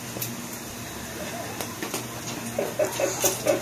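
A few faint clinks of a serving spoon on a ceramic plate as rice is served, over a steady low hum. Near the end comes a run of short, pitched squeaky calls, about four a second.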